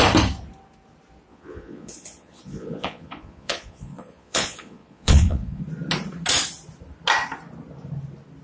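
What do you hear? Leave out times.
Aluminium pressure cooker and its lid clanking as they are handled and the lid is fitted and closed onto the cooker: a string of separate sharp metal clanks and knocks.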